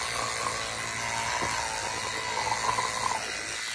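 Electric toothbrush buzzing steadily in the mouth while brushing the lower teeth, its tone wavering slightly as the head moves.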